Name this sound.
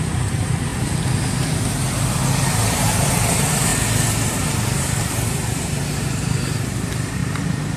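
background noise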